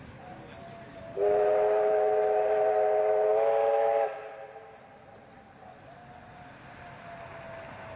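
Steam whistle of a Victorian Railways R class 4-6-4 steam locomotive blowing one loud blast of about three seconds, several notes sounding together. A fainter single whistle note comes just before it, and another, slowly falling, comes after it.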